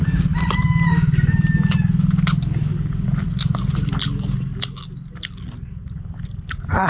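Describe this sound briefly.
Close-up chewing and wet mouth noises of a person eating fish curry and rice by hand, with scattered crunches and smacks.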